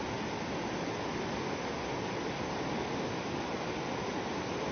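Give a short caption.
Steady rush of fast-flowing river water, an even unbroken noise.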